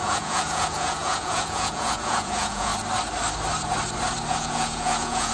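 Wobbling ceiling fan on a double downrod running with a low motor hum and a regular scraping rub, about five beats a second.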